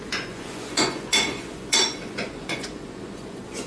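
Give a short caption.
Kitchen handling sounds: a drawer and dishes clicking and knocking.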